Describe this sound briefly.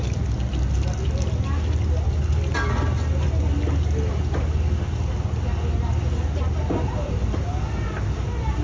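Open-air market background: indistinct voices of people around the stall over a steady low rumble.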